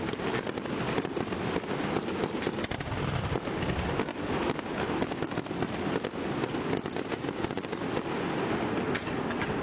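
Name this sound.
fireworks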